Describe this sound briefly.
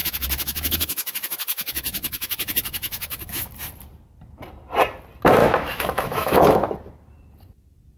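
Stiff brushes scrubbing a rusty steel wheel, in spells of rapid back-and-forth strokes with short pauses between.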